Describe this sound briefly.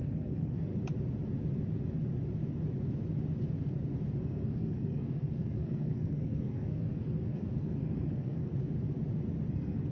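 Steady cabin noise of a jet airliner in flight: the low, even rumble of engines and airflow.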